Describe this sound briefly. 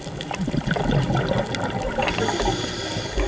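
A scuba diver breathing through a regulator underwater.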